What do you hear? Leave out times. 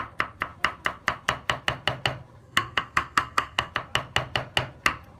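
Chef's knife chopping peeled aloe vera gel on a round wooden chopping board.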